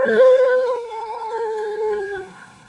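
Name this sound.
cat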